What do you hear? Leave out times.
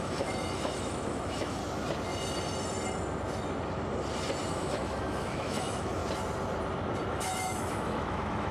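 Great Western High Speed Train: the Class 43 power car's diesel engine running with a steady drone.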